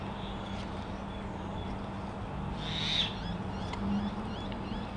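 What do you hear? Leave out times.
Birds calling faintly.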